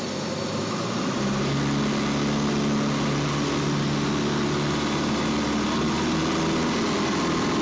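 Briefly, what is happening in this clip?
Light single-engine propeller airplane's engine and propeller running, with air noise, heard from inside the cabin.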